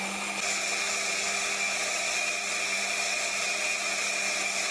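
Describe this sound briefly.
Countertop blender running steadily at speed, puréeing cilantro in water.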